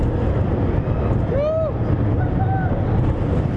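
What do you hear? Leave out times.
Schwarzkopf roller coaster train (Mindbender) running on its steel track, heard from on board.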